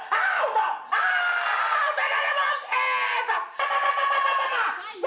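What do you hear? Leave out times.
A woman's voice shouting through a megaphone in long, drawn-out calls that sound thin and tinny with no low end.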